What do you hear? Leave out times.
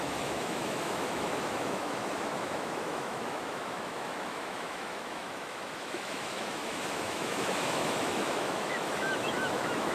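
Sea waves breaking on a beach.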